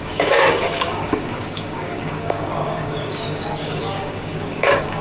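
Plastic serving spoon scraping and knocking against the pan and a clay bowl while thick curry is spooned out, with two louder scrapes, about half a second in and near the end, and a few light clicks between. Faint high chirps sound in the background around the middle.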